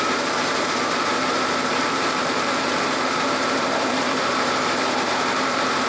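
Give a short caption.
A 2008 Chevy Equinox idling steadily with the A/C system running and the electric cooling fan on, a constant hum with a faint steady tone.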